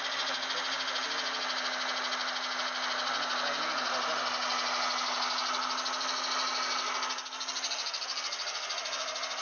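Steady mechanical running noise of workshop machinery with a constant low hum, dipping briefly about seven seconds in.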